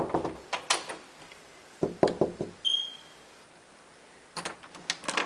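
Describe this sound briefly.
Interior closet doors being handled, opened and shut: scattered knocks and clatters in small clusters.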